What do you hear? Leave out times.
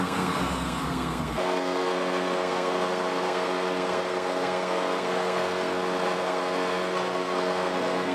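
Amphibious craft engine running at a steady pitch.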